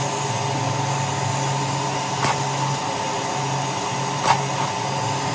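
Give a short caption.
TIG welding arc on a stainless steel exhaust tube joint.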